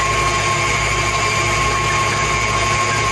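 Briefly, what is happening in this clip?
Electric stand mixer's motor whining as it beats the liquid ingredients for tennis roll dough.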